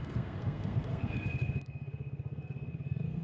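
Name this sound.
engine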